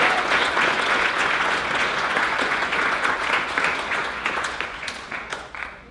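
Audience applause, dense at first, thinning to a few scattered claps and dying out near the end.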